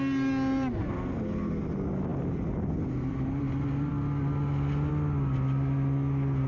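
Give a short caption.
2021 Polaris Switchback Assault 850's two-stroke twin engine running under way, its revs rising and falling with the throttle.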